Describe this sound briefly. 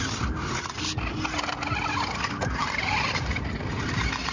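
Toy remote-control cars driving on a dirt path: their small electric motors and gearboxes running with a steady whine, and tyres scrabbling over the grit.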